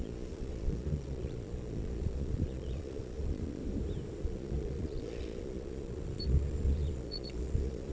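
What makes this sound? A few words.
wind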